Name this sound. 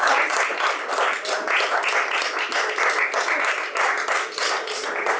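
applause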